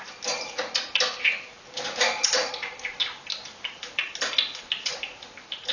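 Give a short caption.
Pet budgerigar chattering: a fast, irregular run of sharp clicks, short chirps and brief warbled notes, with some talk-like mimicry.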